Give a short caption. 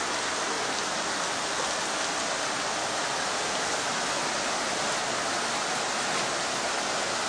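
Heavy rain and fast-flowing floodwater rushing along a flooded street, a steady loud hiss of downpour and moving water.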